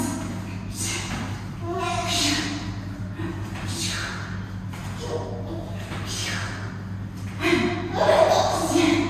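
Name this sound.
baby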